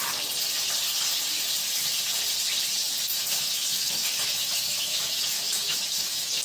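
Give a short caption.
Hot oil sizzling steadily around whole boiled eggs frying in a steel kadai, with a few sharp clinks of steel utensils and pot lids.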